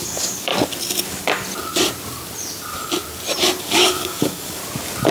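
A curved knife scraping the seeds and soft core out of ash gourd slices over a dried palm-leaf plate: a string of short scrapes and clicks at irregular intervals.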